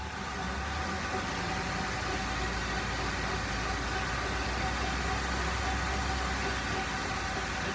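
Rear differential and driveshaft of a 2008 Dodge Ram 1500 Hemi turning in reverse with the rear wheels off the ground and the engine running. It makes a steady low drone with a thin whine on top. This is the differential noise the owner is trying to diagnose, which a fluid change did not cure.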